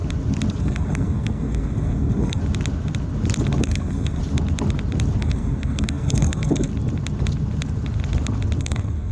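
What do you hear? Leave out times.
Hyundai Santa Fe SUV heard from inside the cabin, driving over a rough grass track: a steady low rumble of engine and tyres with scattered knocks and rattles.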